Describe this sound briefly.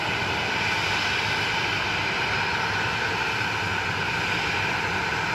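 Boeing 737-900ER's CFM56-7B turbofan engines running at low taxi power as the jet rolls in to the stand. A steady jet whine with several high tones held level, growing slowly louder as the aircraft comes closer.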